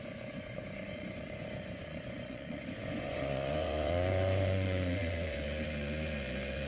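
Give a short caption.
2003 Mercury 3.3M two-stroke outboard motor running, freshly restarted after being freed from a seized piston.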